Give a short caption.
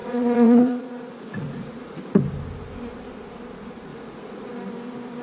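Honey bees buzzing around the microphone, the hum swelling and fading over and over as bees fly close past. A few sharp knocks sound in between.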